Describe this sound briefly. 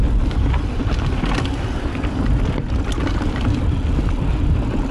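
Mountain bike rolling fast down a dirt trail: steady tyre noise over the ground with scattered rattles and knocks from the bike, under a heavy rumble of wind on the microphone.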